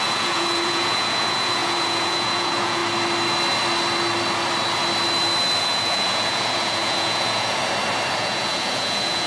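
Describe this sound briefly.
Boeing VC-25A (Air Force One, a four-engine 747) taxiing slowly with its jet engines running: a steady rushing noise with a thin, high whine held throughout.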